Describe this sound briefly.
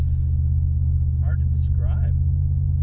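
Car engine and road drone heard from inside the cabin while driving, a steady low hum that shifts in pitch a few times. A voice is heard over it.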